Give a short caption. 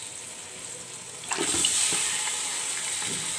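Raw mutton pieces dropped into hot mustard oil and onions in an aluminium pot.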